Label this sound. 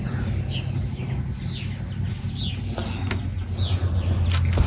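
bird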